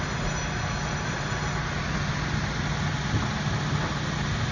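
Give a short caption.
Log band sawmill running steadily, sawing an oak log fed through the blade on a carriage.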